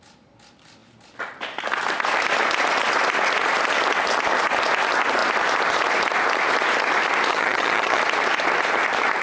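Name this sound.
applause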